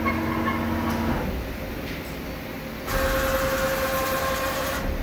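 CNC deburring and chamfering machine moving its abrasive-disc head into position over a low mechanical hum. A steady motor whine stops about a second in. About two and a half seconds in, a loud hiss with a steady tone starts abruptly and lasts about two seconds.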